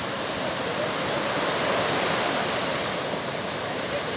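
Steady rushing background noise, even and unbroken, with a few faint high chirps scattered over it.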